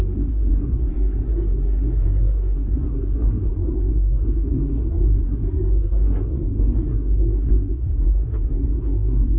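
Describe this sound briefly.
Steady low rumble from a handlebar-mounted action camera on a moving mountain bike: wind buffeting the microphone and tyre and handlebar vibration from the road surface, with a few faint knocks.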